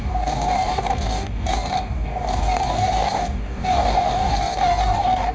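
Protein shake being sucked up through a straw from a large jug: four long slurping pulls, separated by short breaks.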